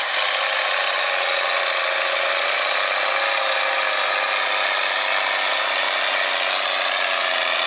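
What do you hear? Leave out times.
Farm tractor diesel engines running steadily under load while ploughing and cultivating.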